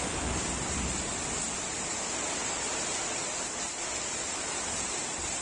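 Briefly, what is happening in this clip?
Heavy nor'wester rain pouring steadily onto corrugated tin roofs.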